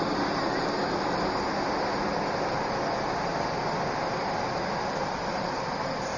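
Steady rushing noise of a railway platform beside an ED4M electric train, growing slightly quieter toward the end.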